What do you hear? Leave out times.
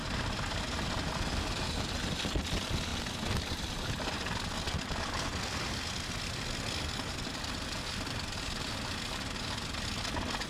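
Electric guitar and bass guitar dragged along wet asphalt, their pickups sending the scraping straight into the recording, together with a drum kit rattling over the road.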